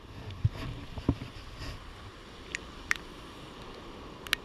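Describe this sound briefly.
Ocean surf and wind, dull and muffled as heard through a GoPro's waterproof case.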